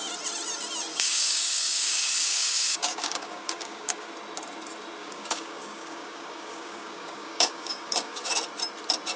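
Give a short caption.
Light metallic clicks and taps of stainless-steel sheet parts and locking clamps being handled on a steel welding table.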